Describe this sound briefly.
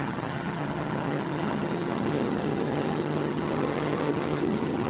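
DT8 light rail trains running past on the tracks.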